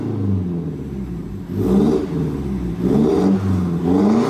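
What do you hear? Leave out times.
Mitsubishi Strada pickup's turbodiesel engine revved through a full turboback aftermarket exhaust with dual tips, in about a dozen short throttle blips, the pitch rising and falling with each.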